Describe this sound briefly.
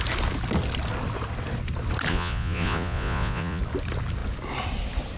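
Kayak on the water.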